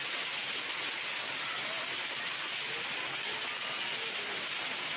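Heavy downpour with hail: a dense, steady hiss of rain and hailstones striking tin sheeting, a plastic tarpaulin and the ground.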